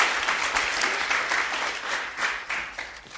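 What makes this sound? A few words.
applause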